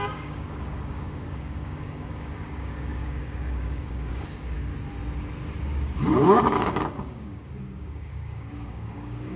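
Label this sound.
car engine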